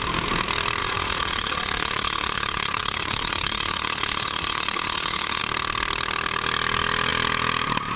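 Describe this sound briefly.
Go-kart engine heard from onboard, running continuously at racing speed, its pitch rising and falling as the kart accelerates out of corners and slows into them.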